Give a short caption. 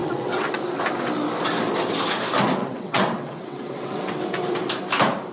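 Workshop noise: a steady machine hum with several sharp knocks.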